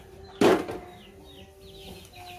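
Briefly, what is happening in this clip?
Chickens clucking.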